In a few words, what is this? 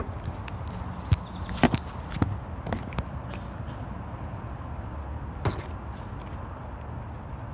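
ambient noise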